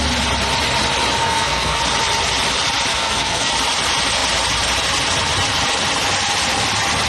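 Great Wall Voleex C30's 1.5-litre VVT petrol engine idling steadily with a ticking noise, heard up close in the open engine bay. A thin steady whine runs through the first few seconds and then fades.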